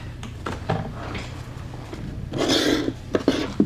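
Nail supplies being handled on a towel-covered work table: scattered light clicks and knocks, a short rustle about two and a half seconds in, then a quick run of sharp clicks, over a faint steady low hum.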